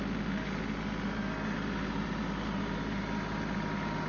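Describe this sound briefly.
John Deere 3038E compact tractor's three-cylinder diesel engine running steadily.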